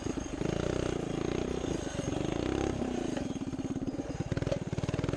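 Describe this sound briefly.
Coleman CT200U mini bike's small single-cylinder engine running under load while riding.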